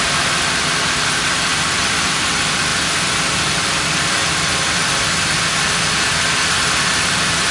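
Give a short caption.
Sawmill band saw with its log carriage cutting a large monkeypod (rain tree) log: steady machine noise with a high hiss from the cut.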